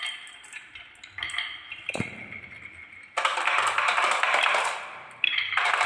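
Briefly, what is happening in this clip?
Glass marbles rolling down wooden marble-run tracks, clicking and clinking against the wood and each other.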